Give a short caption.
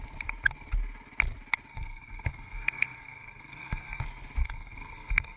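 Wind buffeting the microphone while a Honda CRF450X dirt bike is ridden fast over a rough dirt trail, its single-cylinder four-stroke engine running underneath the gusts. Irregular knocks and rattles come from the bike hitting bumps.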